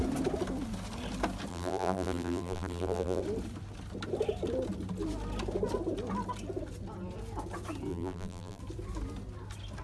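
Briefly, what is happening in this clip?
Several domestic pigeons cooing in a loft, their low wavering coos overlapping and repeating.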